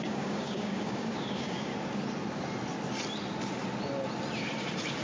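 Steady outdoor background noise with a low hum. There are faint falling chirps, one about a second in and another near the end, and a few faint high crackles in the middle.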